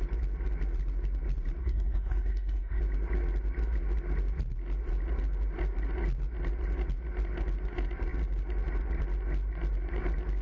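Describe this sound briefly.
Wind buffeting the microphone of a handlebar-mounted camera on a moving road bike, mixed with road and tyre vibration: a loud, steady rumble.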